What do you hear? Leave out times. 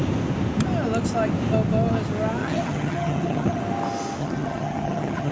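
Diesel semi-trucks hauling shipping containers running and moving past close by.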